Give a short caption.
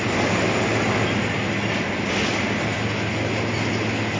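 Freight train of autorack cars rolling past close by: a steady rumble of steel wheels on the rails.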